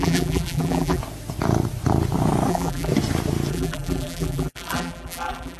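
Kitten purring: a low, even rumble that cuts off abruptly about four and a half seconds in.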